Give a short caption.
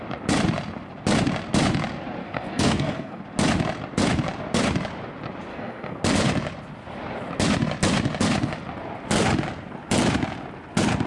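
A heap of cohetes (Mexican firework rockets) going off together.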